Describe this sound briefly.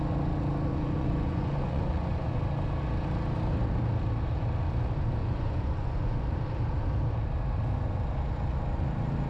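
A Royal Enfield Hunter 350's 349 cc single-cylinder J-series engine running steadily at road speed, heard from on the bike. Its note shifts a little as the rider works along the curves.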